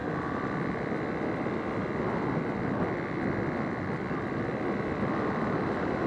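Motorcycle riding at a steady cruising speed: steady engine and road noise mixed with wind rushing over the microphone.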